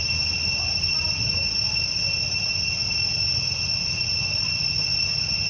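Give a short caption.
A steady, high-pitched insect drone holding one pitch throughout, over a low rumble.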